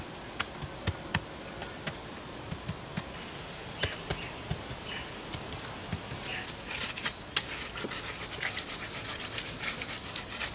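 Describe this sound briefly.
A steady high insect drone runs throughout, under sharp taps and scrapes of a trowel and bricks being worked into wet cement mortar.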